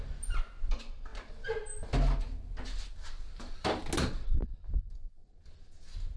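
Doors being opened and shut, with a run of sharp thuds and clicks. The loudest come a little over one and a half seconds in, around three and a half seconds in and again near the end, over a low rumble.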